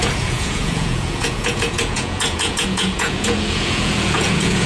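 A run of a dozen or so sharp metal clicks, about five or six a second, starting about one and a half seconds in, with a few more near the end: a mechanic's hand tools working on a scooter's engine mounts. A steady low rumble of traffic runs underneath.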